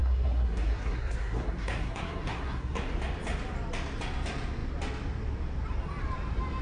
Las Palmas, Gran Canaria, at childrens playground
Las Palmas, Spain, 23 January 2017